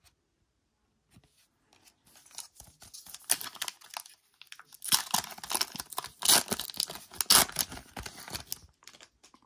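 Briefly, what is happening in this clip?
Foil trading card pack being torn open by hand.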